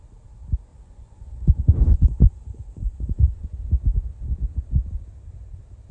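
Low, irregular thumping and rumble on a phone's microphone as it is handled and swung around: one thump about half a second in, then a dense run of thumps from about one and a half to four and a half seconds in.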